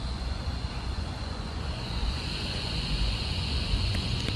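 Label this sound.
rumble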